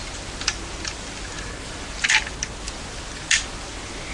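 Hard plastic clicks and taps of a Lego fire truck and its ladder being handled. The clicks are scattered, with a small cluster just past two seconds in and the sharpest click about three and a half seconds in.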